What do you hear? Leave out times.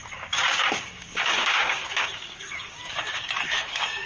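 Scissors cutting through a thin, rusty galvanized iron sheet: a run of irregular snips.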